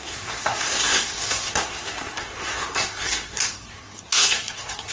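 Plastic film wrapper crinkling and tearing as it is stripped off an instant ramen bowl, followed by scattered clicks and crackles as the bowl's white plastic lid is handled and pulled off, with a louder crackle about four seconds in.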